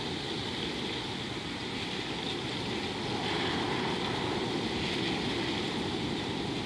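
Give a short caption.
Steady outdoor background noise.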